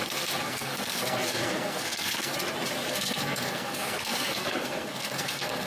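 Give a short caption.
Small electric concrete mixer running while tipped, wet concrete sliding and pouring out of its drum into a wheelbarrow with a continuous gravelly rattle and patter of small stones, over a steady low motor hum.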